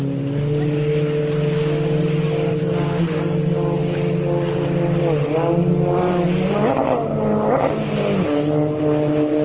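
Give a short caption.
Motorized watercraft engine running.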